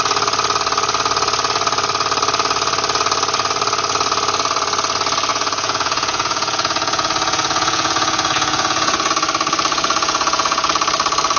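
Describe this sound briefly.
KMV SD01 vertical toy steam engine running steadily on live steam under load, driving a model fan through a spring belt: a fast, even mechanical whirr.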